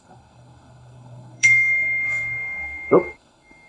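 A single ding: a clear high tone that starts suddenly and fades away over about a second and a half. A short low sound comes near its end, then the same tone again more faintly.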